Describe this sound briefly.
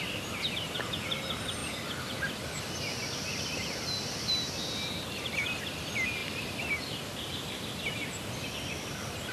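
Several songbirds chirping and trilling over a steady background hiss.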